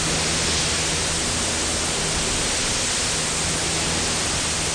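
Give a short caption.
Loud, steady rush of airflow buffeting a camera mounted outside a high-wing single-engine light aircraft in flight, with the low, even drone of the piston engine and propeller underneath.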